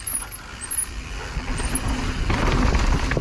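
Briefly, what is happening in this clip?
Mountain bike descending rocky dirt singletrack: knobby tyres roll and crunch over dirt and rock, the bike rattles and knocks over bumps, and wind buffets the microphone with a constant low rumble.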